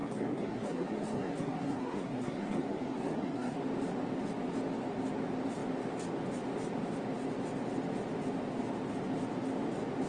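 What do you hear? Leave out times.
Steady low room hum, like a fan or air-conditioning unit, with one strong low tone.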